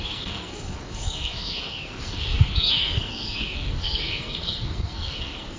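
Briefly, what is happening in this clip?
Birds singing: a steady run of short, high, chirping phrases, one after another, with a faint low rumble underneath.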